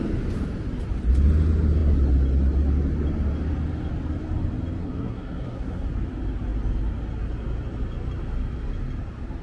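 City road traffic, with a vehicle engine rumbling close by from about a second in, swelling and then easing off over a few seconds.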